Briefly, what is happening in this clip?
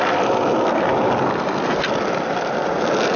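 Skateboard wheels rolling over rough asphalt, a steady loud rolling noise.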